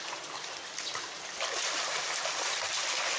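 Child swimming front crawl in a pool, his arm strokes and kicking feet splashing the water irregularly. The splashing grows louder about one and a half seconds in.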